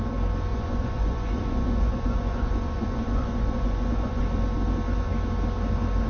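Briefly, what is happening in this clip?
Steady electrical hum and low rumble of background noise picked up by the microphone.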